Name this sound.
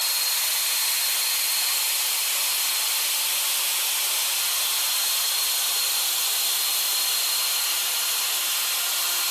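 CNC router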